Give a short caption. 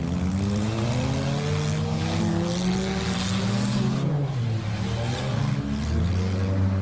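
Engines of several figure-8 race cars (old stock sedans) running hard around a dirt track, loud throughout. Their pitch rises and falls again and again as they rev up and ease off, with more than one engine heard at once.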